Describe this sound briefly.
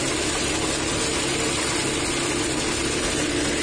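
Homemade corn cracker made from a bread tin, its electric motor running and crushing dried corn kernels into feed grit, a steady loud hissing, grinding noise.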